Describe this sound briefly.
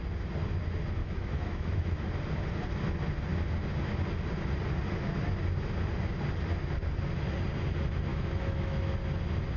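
Steady cabin noise of a Boeing 787 taxiing, heard from a window seat: a constant low rumble from the engines at taxi power and the airframe rolling along the taxiway.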